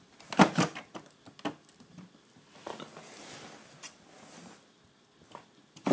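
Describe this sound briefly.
Wooden humidor drawer knocking and scraping against the cabinet's shelf runners as it is worked into its slot at an angle.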